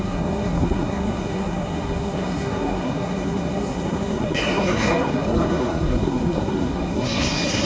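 JR 185 series electric train at a station platform, its motors and wheels giving a steady low rumble as it starts to pull out. A brief high ringing sound comes about four and a half seconds in, and a higher hiss-like noise rises near the end.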